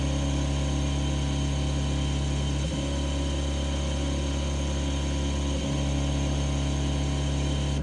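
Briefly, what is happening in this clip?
Stepper motors driving the belt-driven X axis of an OpenBuilds OX CNC router back and forth in an axis test.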